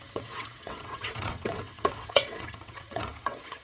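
Ginger-garlic paste sizzling lightly in hot oil in a metal pot, with a spatula stirring and scraping against the pot bottom in irregular strokes.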